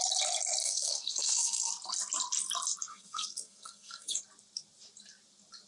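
Carrot milkshake pouring from a steel vessel through a metal tea strainer into a glass: a splashing stream for about three seconds, then thinning to a trickle and scattered drips.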